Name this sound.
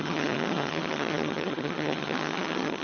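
waves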